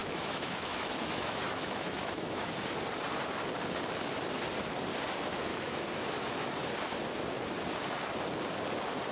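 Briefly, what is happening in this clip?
Steady rushing of wind over the helmet camera's microphone, mixed with skis hissing over groomed snow during a downhill run.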